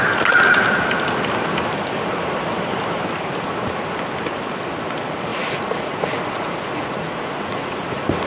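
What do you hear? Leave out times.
A crow cawing in bouts of short, evenly spaced caws.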